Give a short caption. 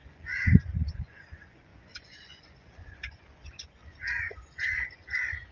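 Crows cawing in short runs of several calls.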